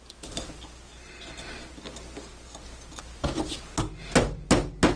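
Hammer striking a nail through the end of a bent metal bottle cap on a wooden block, punching a hole for a split ring. After a few seconds of quiet handling, there are four sharp strikes in quick succession near the end.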